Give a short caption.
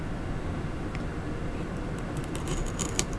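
A small knife cutting a wooden pencil by hand, shaving off wood in short strokes: three bursts of crisp clicking scrapes.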